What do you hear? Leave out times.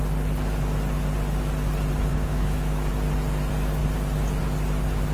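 Steady low hum and drone with several fixed pitches, unchanging and without any sudden sounds: background noise of the recording setup.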